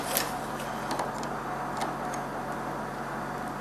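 A few faint clicks and light handling noises over a steady low hum, as an electric hand mixer's cord is plugged into a wall outlet. The clearest click comes just after the start.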